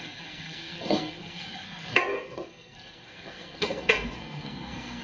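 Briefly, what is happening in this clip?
Stainless steel dog bowls clinking and scraping on the tiled floor as dogs eat from them.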